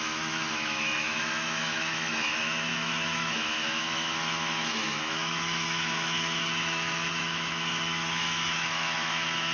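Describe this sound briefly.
Small gasoline engine of a lawn mower cutting thick, overgrown grass, running steadily. Its pitch dips briefly a few times as the engine bogs under the load of the tall grass.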